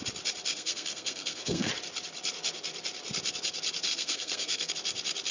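A garlic clove grated on a small flat handheld metal grater: a fast run of faint rasping strokes, several a second. A single low thump comes a little under two seconds in.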